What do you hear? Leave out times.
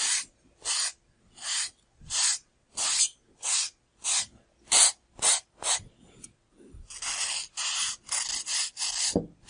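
Sandpaper being rubbed back and forth over a small model engine nacelle by hand.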